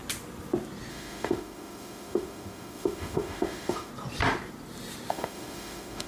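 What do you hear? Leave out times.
Plastic baby spoon knocking and scraping on a plastic high-chair tray: irregular light taps and clicks, with a few sharper knocks.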